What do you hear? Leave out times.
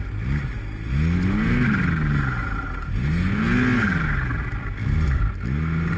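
240-horsepower Arctic Cat snowmobile engine revving up and down again and again as the sled carves through deep powder.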